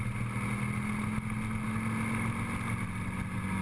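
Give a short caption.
A motor vehicle running steadily: a low engine drone whose pitch shifts slightly now and then, over steady road noise.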